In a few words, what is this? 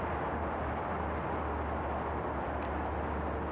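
diesel locomotive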